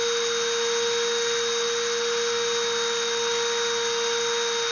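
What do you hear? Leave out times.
Dremel rotary tool spindle running at 30,000 RPM, a steady high whine over a hiss, as it friction-surfaces a 0.6 mm sterling silver wire onto a ceramic substrate.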